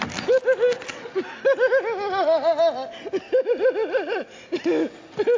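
A woman laughing in quick repeated 'ha-ha' runs. A door bangs shut right at the start.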